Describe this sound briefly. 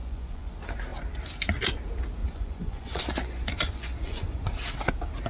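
Baseball trading cards being handled one by one, sliding and flicking against each other in faint, irregular clicks, over a low steady hum.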